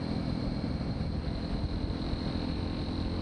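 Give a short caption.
Motorcycle engine running under way, with heavy wind buffeting on the microphone. The engine pitch shifts several times.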